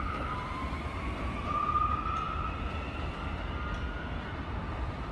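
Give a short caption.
R179 subway train accelerating away from the station: its propulsion whines in several tones that glide upward in pitch in steps, over a steady low rumble from the wheels on the rails.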